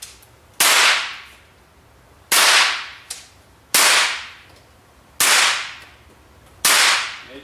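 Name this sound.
rifle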